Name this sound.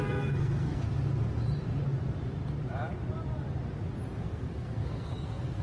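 street traffic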